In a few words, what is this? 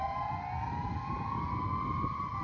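fire engine siren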